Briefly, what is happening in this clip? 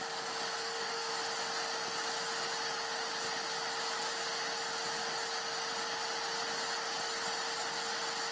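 CNC router spindle running at high speed with a steady whine while a 0.4 mm (0.0157 in) micro drill bit drills holes in plastic.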